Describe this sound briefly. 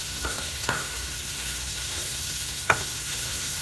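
Morel mushrooms and green onion sautéing in butter in a cast-iron skillet with a steady sizzle, stirred with a wooden spatula that knocks and scrapes against the pan now and then. The moisture has cooked off, so the mushrooms are frying rather than stewing.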